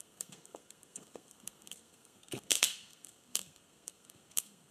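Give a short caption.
Wood fire crackling.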